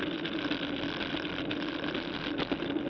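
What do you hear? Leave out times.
Steady rush of wind and tyre noise from a bicycle riding on smooth asphalt at about 30 km/h, with a constant low hum and a few faint ticks.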